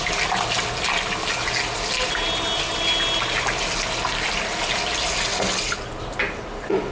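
Water running from a tap and splashing into a sink, shut off suddenly about five and a half seconds in. A couple of light knocks follow.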